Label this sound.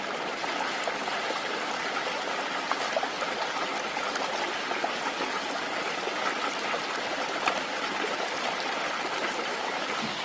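running water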